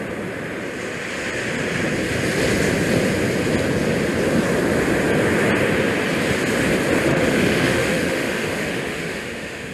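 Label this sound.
wind and waves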